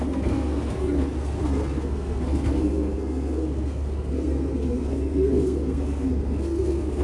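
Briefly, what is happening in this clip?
Racing pigeons cooing continuously, many overlapping low, wavering coos, over a steady low hum.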